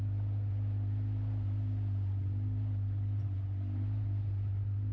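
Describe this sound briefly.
Off-road vehicle's engine running steadily while driving a muddy trail.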